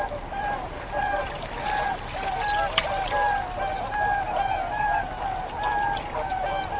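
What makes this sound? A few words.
waterfowl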